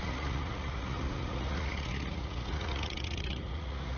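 Motorcycle engine running at low speed while riding slowly through stopped city traffic, with wind on the microphone and traffic noise around it. A brief high-pitched sound stands out about three seconds in.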